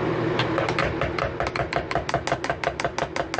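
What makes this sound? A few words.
spoon in mug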